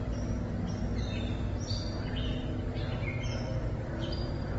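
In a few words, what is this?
bird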